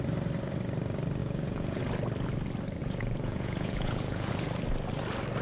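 A steady, low motor drone that holds an even pitch, with a haze of water and wind noise over it.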